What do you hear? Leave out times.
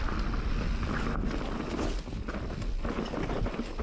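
Wind buffeting the microphone over the rolling noise of a mountain bike riding a dirt trail, with a few sharp knocks and rattles from bumps.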